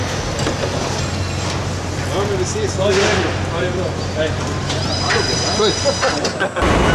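Car-factory assembly-hall ambience: a steady machine hum under a bed of clanks and shop noise, with people talking and laughing in the background and a short high-pitched tone past the middle. Near the end the hum cuts off and a louder, rougher noise takes over.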